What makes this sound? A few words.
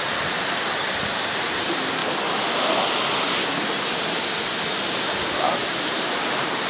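waterfall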